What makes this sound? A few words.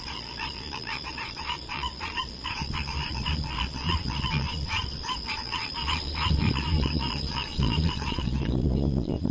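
animal chorus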